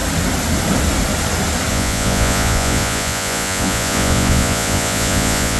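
Two-stream waterfall plunging into a pool: a steady rush of falling water, with some wind noise on the microphone.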